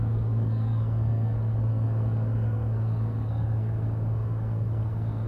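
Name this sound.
model jet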